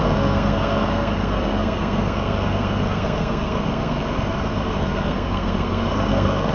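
Diesel engine of a 1978 Berliet PR100 MI city bus (MIPS engine) idling steadily, with a faint whine that slowly rises in pitch.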